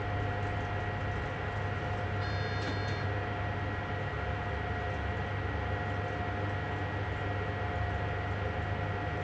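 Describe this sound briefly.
Inside a train's driving cab at steady running speed: a steady low hum with a constant whine from the drive equipment.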